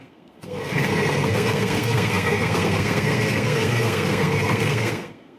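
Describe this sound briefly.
Electric mixer grinder running at full speed, grinding raw mutton in its stainless steel jar.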